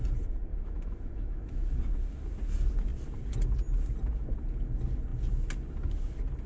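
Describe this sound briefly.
Jeep Wrangler driving slowly over a snowy off-road trail: a steady low engine and drivetrain rumble, with scattered knocks and clicks.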